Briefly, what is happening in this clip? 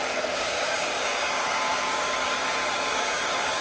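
Hand-held hair dryer running steadily, a constant rush of blown air with a faint high whine.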